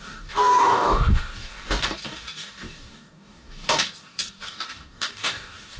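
A loud breathy rush about half a second in, ending in a soft low thud, followed by scattered rustles and light knocks of a person shifting on a bed and moving about a small bedroom.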